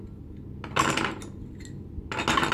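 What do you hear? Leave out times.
Wooden spindles of a spindle box clacking against each other and against the wooden box as they are handled and set into its compartments.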